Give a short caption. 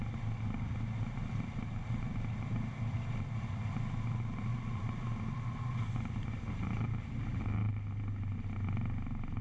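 A Subaru's engine heard from inside the cabin at track speed, under load, its pitch rising and falling as it accelerates and eases off.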